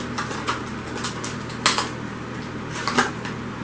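Scattered light clicks and taps of steel drill bits being handled and sorted by hand, about a dozen irregular ticks, over a faint steady low hum.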